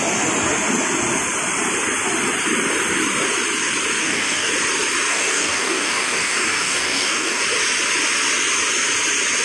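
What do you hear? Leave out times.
Floodwater rushing across a road with a steady, loud rush of water.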